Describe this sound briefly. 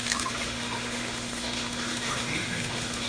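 Aquarium water trickling and splashing steadily, with a steady low hum underneath.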